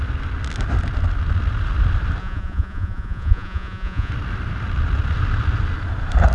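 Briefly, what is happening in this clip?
Wind buffeting the camera's microphone high up on a parasail.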